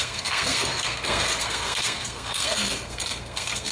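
Trampoline springs jangling with a metallic clink and the mat thudding several times as people bounce and fall on it.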